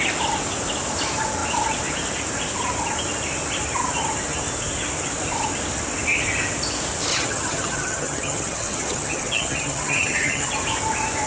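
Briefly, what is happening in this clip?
Steady, high-pitched drone of insects, with scattered bird calls over it: short chirps and a string of brief whistled notes.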